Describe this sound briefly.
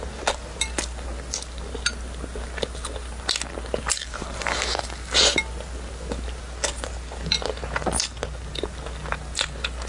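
Close-miked biting and chewing of a chocolate-coated bun (zang zang bao): irregular sharp crunches and mouth sounds, with a few louder bites.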